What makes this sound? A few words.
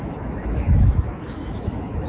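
songbird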